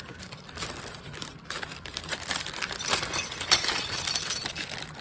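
Plastic zip-top bags crinkling and rustling as they are handled and one is lifted out of the box, a continuous run of small crackles.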